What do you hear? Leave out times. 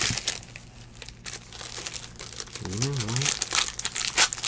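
Foil wrappers of trading-card packs crinkling and tearing as packs are ripped open, in a dense run of irregular crackles, with cards being handled.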